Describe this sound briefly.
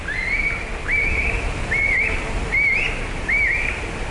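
Young eagle calling.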